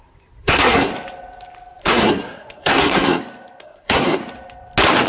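Two handguns firing slow, deliberate untimed shots, about eight or nine at uneven intervals, some in close pairs as the two shooters fire almost together. Each shot trails off in a short echo, and a faint ringing tone lingers between them.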